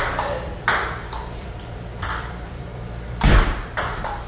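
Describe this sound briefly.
Table tennis rally.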